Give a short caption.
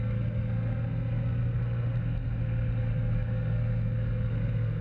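Motorboat engine running steadily at towing speed, with the rush of the churning wake behind the stern.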